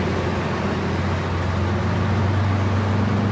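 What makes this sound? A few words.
locomotive engine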